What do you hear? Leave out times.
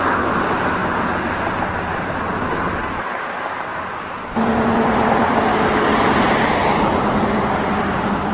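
Road traffic: cars passing close by with a steady rush of tyre and engine noise that swells and fades.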